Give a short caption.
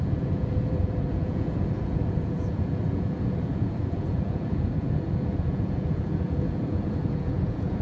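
Airbus A321 cabin noise on final approach: a steady low roar of engines and airflow with a constant hum.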